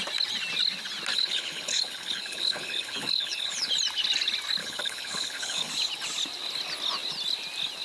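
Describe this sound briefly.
Natural chorus at a waterhole.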